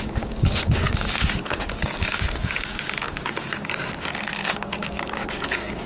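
Clear plastic blister pack on a cardboard backing card crinkling and crackling as it is handled, with a few low thumps about half a second in.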